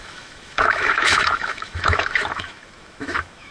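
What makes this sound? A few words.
water splash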